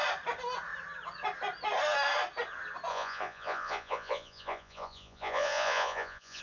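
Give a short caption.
Chickens: hens clucking and calling loudly in bouts, with chicks peeping in many quick, high, falling notes through most of it.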